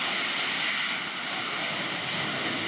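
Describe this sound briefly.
F-35C Lightning II's single Pratt & Whitney F135 jet engine at full power with afterburner lit, as the jet climbs away from a touch-and-go landing. It makes a loud, steady rushing noise.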